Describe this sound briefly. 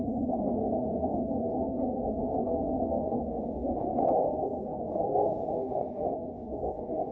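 Seismometer data from NASA's InSight lander of a meteoroid impact on Mars, sped up about a hundred times into audible sound: a rough rumble scattered with clicks and pops.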